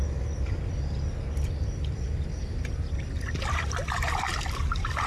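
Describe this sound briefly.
Water splashing as hands work a gill net in shallow muddy floodwater.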